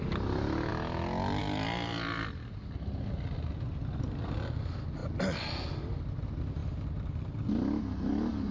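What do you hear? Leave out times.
Can-Am Renegade 1000 XXC ATV's V-twin engine running on a trail ride, its pitch rising and falling over and over as the throttle is opened and eased off.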